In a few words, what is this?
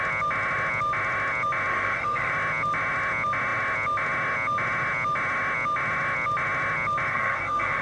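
buzz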